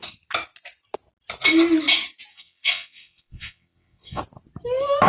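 A fork clinking and scraping on a small ceramic plate in a series of light, separate clicks as a child eats. A child's voice is heard briefly near the end.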